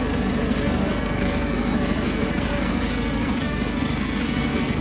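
An engine idling steadily, a low, even running sound with no change in speed.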